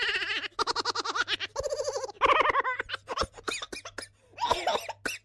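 High-pitched laughter in several bursts of rapid, repeated ha-ha pulses, with a faint steady low hum underneath.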